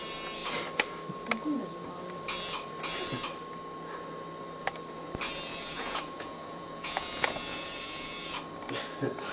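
Small camcorder zoom motor whirring in several short bursts that start and stop abruptly, the longest near the end, over a steady faint high tone.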